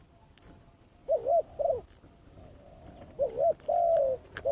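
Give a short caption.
Spotted dove cooing.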